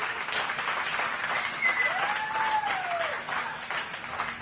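A room of people applauding and cheering, with one long whoop that rises and falls about two seconds in.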